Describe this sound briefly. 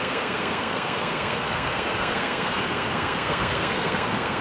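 Small waves breaking and washing up a shallow beach: a steady wash of surf.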